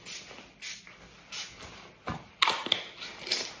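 Pump-spray perfume bottle spritzed several times, each a short hiss. A couple of knocks follow past the middle.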